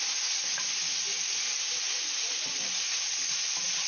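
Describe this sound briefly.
Pork strips sizzling in hot oil in a cast-iron skillet, stirred with a wooden spoon: a steady frying hiss.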